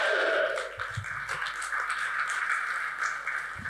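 Audience applause that is loudest at the start and fades within the first second or so to a faint patter.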